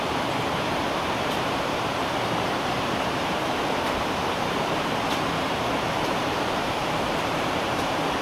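A mountain creek rushing steadily, fading out in the last second.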